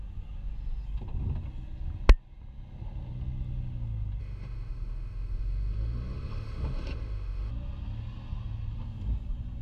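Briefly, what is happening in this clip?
Volvo TGB 13 6x6's straight-six petrol engine running under load, rising and falling in pitch again and again as the truck crawls over rough ground.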